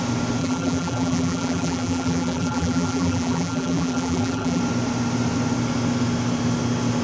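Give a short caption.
Reef aquarium's pumps humming steadily with an even hiss. A few light clicks.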